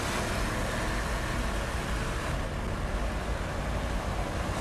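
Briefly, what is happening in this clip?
Jeep Grand Cherokee 4.7 V8 engine pulling hard under acceleration at highway speed, heard from inside the cabin over a steady drone of road and wind noise. The engine note rises and dips a few times as the revs climb.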